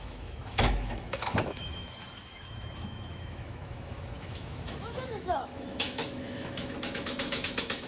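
Two loud knocks about a second in, then a steady hum from an elevator car standing open from about five and a half seconds, with a quick run of clicks and taps near the end as the car's floor buttons are pressed.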